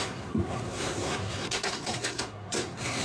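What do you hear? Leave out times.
Plastic wrapping and cardboard rustling as a boxed overlock machine is lifted out of its carton and set down.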